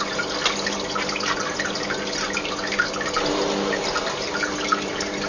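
Water dripping and trickling in an aquarium: a faint, continuous scatter of small plinks and splashes over a low steady hum.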